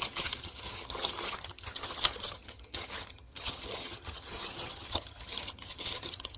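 Clear plastic bag crinkling and rustling in irregular crackles as a hand rummages through it for a piece.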